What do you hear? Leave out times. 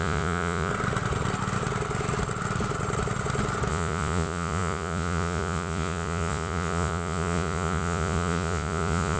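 An engine idling steadily.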